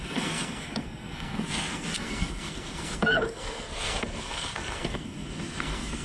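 Wind buffeting the microphone over water sloshing against a plastic kayak hull, with scattered light clicks. A little over three seconds in, a short wavering pitched call stands out, the loudest moment.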